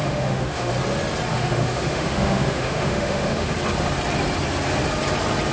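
GAZ-66 truck's engine heard from inside the cab, running steadily under load as the truck crawls up a steep sandy slope.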